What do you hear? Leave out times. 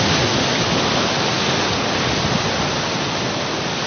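Ocean surf breaking and surging against rocks.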